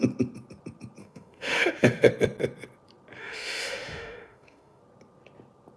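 A man's short chuckle with small mouth or handling clicks, then a long breathy exhale about three seconds in.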